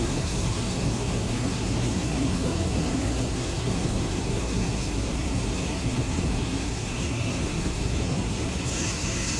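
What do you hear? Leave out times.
Steady engine, propeller and wind noise inside the cabin of a light single-engine propeller plane during a slip on short final and the flare.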